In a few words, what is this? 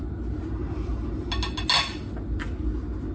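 cutlery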